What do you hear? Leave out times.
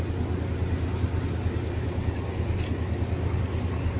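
Chiltern Railways diesel multiple unit moving slowly along the platform, its diesel engines running with a steady low drone.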